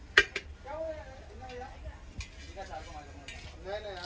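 Hammered brass pots clanking against metal as they are handled: one sharp, loud clank about half a second in with a second knock right after it, then a few lighter taps later.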